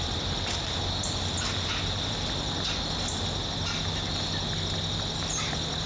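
Steady chorus of field insects, a continuous high drone with a fast pulsing trill above it, with short high chirps scattered through.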